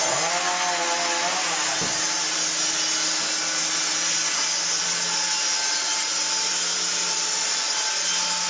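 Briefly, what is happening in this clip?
Triumph 900 Premium (Altai-3 Prof 900) band sawmill, with a 15 kW electric drive, sawing through a log as the saw head travels along it: a steady hum with a few held pitches over the noise of the blade in the wood.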